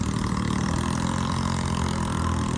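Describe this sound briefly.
Suzuki motorcycle engine running steadily while ridden through city traffic.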